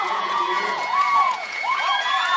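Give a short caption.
Audience cheering and whooping, many voices calling out over one another.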